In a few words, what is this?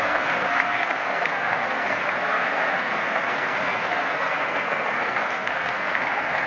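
audience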